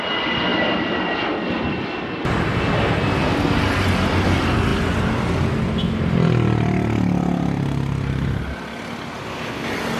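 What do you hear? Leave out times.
Twin-jet airliners' engines at takeoff power as the planes lift off and climb away, a dense steady noise with falling whines as each one passes. The sound changes abruptly a few times.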